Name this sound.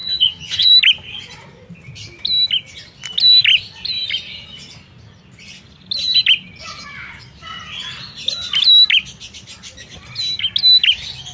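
songbird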